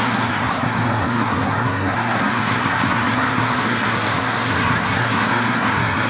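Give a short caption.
White 195 tractor's diesel engine running steadily under load, powering a New Holland FP230 pull-type forage harvester as it chops alfalfa and blows it into a forage wagon. The engine and harvester make one continuous sound.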